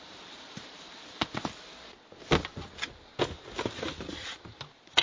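Handling knocks and rustles: a blue plastic gold pan being handled in its cardboard box, a string of separate knocks and clicks, the loudest about two and a half seconds in.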